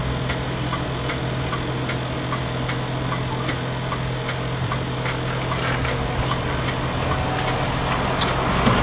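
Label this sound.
streetcar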